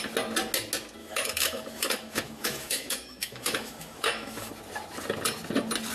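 Ratchet of a torque wrench clicking in quick runs as it is swung back and forth on the lug nuts, which are being tightened to 85 foot-pounds.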